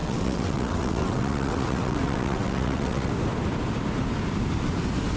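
Ocean surf breaking and washing up the beach, with a steady rumble of wind on the microphone.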